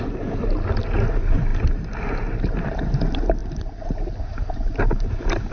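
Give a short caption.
Water gurgling and sloshing around a camera held underwater. The sound is muffled and mostly low, rising and falling unevenly.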